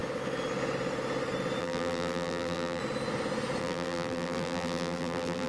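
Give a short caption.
Bell 412EP helicopter's twin turboshaft engines (Pratt & Whitney PT6T Twin-Pac) starting up.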